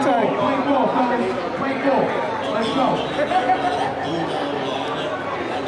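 Crowd chatter: many spectators talking at once, overlapping voices with no single speaker standing out.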